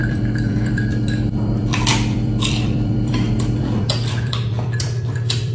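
Irregular crisp crunches and clicks of crispy fried chicken skin and bagnet being handled and chewed, over a steady low hum. A single dull thump comes near the end.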